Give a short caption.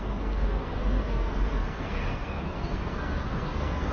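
Steady street traffic noise from passing cars, with a constant low rumble.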